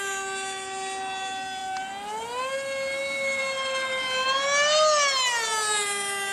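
Radio-controlled model airplane flying overhead, its motor and propeller giving a steady whine. The pitch rises about two seconds in, peaks around five seconds, then drops as the plane passes.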